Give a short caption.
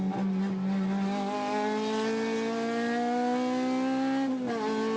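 Honda Civic Type R FD2R's four-cylinder K20A engine heard from inside the cabin at race pace on a circuit. Revs climb hard through the gears with sudden drops at the upshifts, and in a few places the pitch swings quickly up and down as the driver blips the throttle on downshifts into corners.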